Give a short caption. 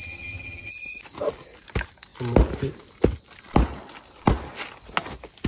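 Night insects, crickets, chirring steadily in a high, continuous drone.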